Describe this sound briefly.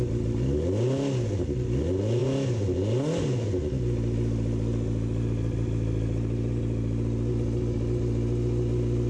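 Honda CBR650R's inline-four engine, just started, settling from a fast idle to a steady idle.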